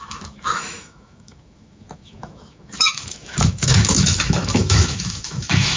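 A puppy's rubber squeaky ball gives one loud squeak a little past halfway, followed by a Jack Russell Terrier puppy's paws and claws scrabbling and clattering on a wooden floor as she dashes after the thrown ball.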